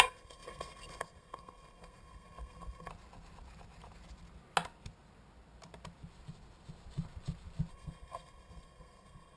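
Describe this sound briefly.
Plastic chain brake cover of a Stihl 026 chainsaw being fitted and screwed down with a screwdriver.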